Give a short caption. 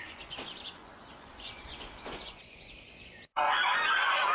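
Small songbirds chirping. Faint high calls come first.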